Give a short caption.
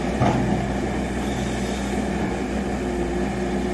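Diesel engine of a JCB 205 tracked excavator running steadily at a low, even pitch.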